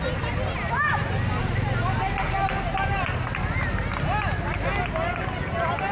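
Voices of children and adults chattering and calling across an open sports ground. In the middle comes a quick run of sharp clicks.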